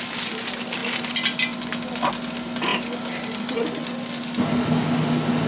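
Bell peppers and broccoli sizzling in a frying pan as a spatula stirs them: many small crackles over a steady low hum. A little past the middle a second, lower hum joins in.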